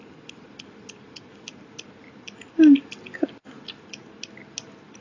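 Cat licking a squeeze-pouch treat: quick, wet little tongue clicks, three or four a second. About three seconds in comes one brief, louder voiced sound that falls in pitch, then a shorter one.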